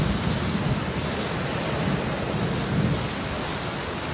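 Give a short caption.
Steady heavy rain with repeated low rolls of thunder.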